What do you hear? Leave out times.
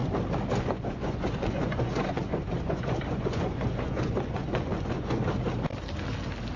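Screencore XL Dual-Power jaw crusher running: a steady machine drone under a constant clatter of broken stone and rubble moving through the machine.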